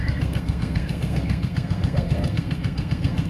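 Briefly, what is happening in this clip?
A small engine running steadily in the background, a low rumble with a fast, even pulsing.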